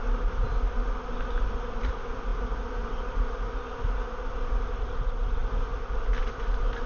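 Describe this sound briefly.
A honeybee swarm in flight, many bees buzzing at once in a dense, steady hum, with a low rumble underneath.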